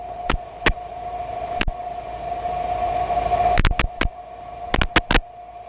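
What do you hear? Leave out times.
Cockpit intercom audio of a de Havilland Tiger Moth in a gentle descent with the engine throttled back slightly: a steady hum with one held tone that swells and dips slowly. It is broken all through by many loud, irregular clicks of electrical interference.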